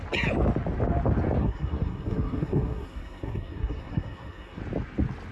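Wind buffeting the microphone in uneven gusts, with a brief high-pitched sound near the start.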